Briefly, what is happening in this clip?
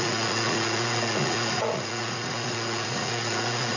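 Metal lathe running steadily with a hum during the final pass on a gray cast-iron backing plate.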